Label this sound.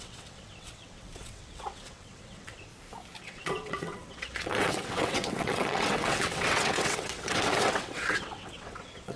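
chicken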